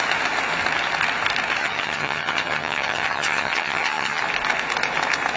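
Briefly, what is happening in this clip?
Audience applauding steadily.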